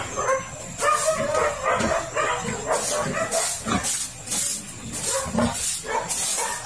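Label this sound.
piglet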